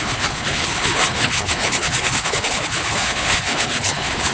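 Polishing cloth rubbed quickly back and forth over a soldered glass pendant: a faint, even swishing of many short strokes.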